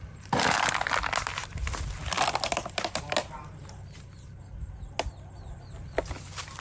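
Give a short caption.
A cat gives one short meow.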